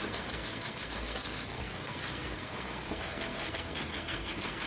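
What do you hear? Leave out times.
Colored pencils scratching on paper in quick, repeated shading strokes, faint and steady.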